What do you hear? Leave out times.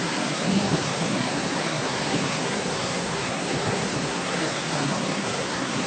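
Rushing floodwater of a storm-swollen creek and waterfall: a steady dense rushing noise with irregular deeper surges, the sound of the falls and creek running high after days of heavy rain.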